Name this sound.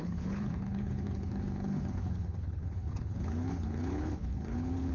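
race car engine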